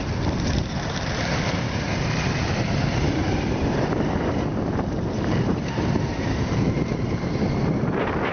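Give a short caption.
Steady wind rush buffeting the microphone of a camera riding on a moving motorcycle, with the motorcycle running underneath.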